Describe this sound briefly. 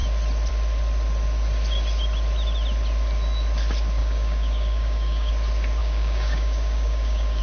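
Bush ambience at a waterhole: a steady high insect buzz with scattered short bird chirps over a constant low hum.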